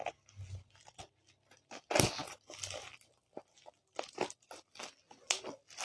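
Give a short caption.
Small scissors cutting into a parcel's bubble-wrap and tape wrapping, with scattered snips, crackles and plastic crinkling.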